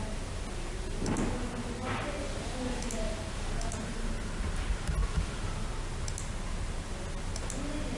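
Computer mouse buttons clicking: about six sharp clicks spread out, several as quick press-and-release pairs, over a steady hiss of room noise.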